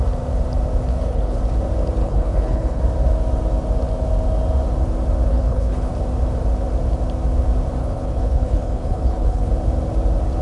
Wind farm: a rotating humming generator in the green environment, cycles of birds, weather, distance; audio stream, Bernau bei Berlin, Germany - The becalmed drone continues with twangs and owls
There is light rustling in the leaves very close to the mics. Again unknown - maybe mice.